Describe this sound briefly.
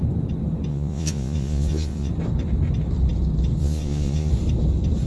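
Steady low rumble of a car's engine and tyres on a snow-covered road, heard from inside the cabin, with three light clicks spread through it.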